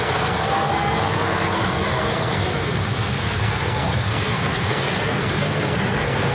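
Several demolition derby cars' engines running and revving hard together, a loud continuous rumble with revs rising and falling as the cars spin their wheels and manoeuvre.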